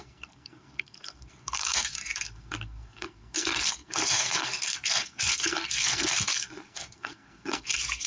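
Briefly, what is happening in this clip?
Close-up crunching and chewing of crisp, thin pizza crust.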